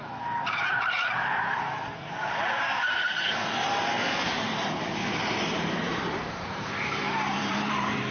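Car tyres squealing as a car drifts through a corner on a race track, loudest about a second and three seconds in. After that an engine runs under load, its note slowly rising as the car accelerates.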